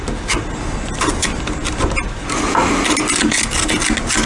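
A hand tool scraping and picking packed dirt and debris out of the cooling fins of a Kohler twin engine's cylinder. The packing is heavy enough to cause overheating. It comes as a run of scratchy clicks and scrapes that gets busier about halfway through.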